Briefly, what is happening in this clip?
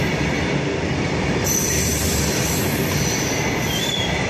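Freight train of covered goods wagons rolling past at close range, a steady rumble and rattle of wheels on track with a high-pitched wheel squeal that comes and goes.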